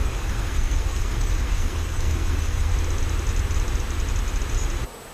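Steady low rumble and hiss of a trail camera's own microphone recording, with a faint high whine above it, cutting off abruptly about five seconds in.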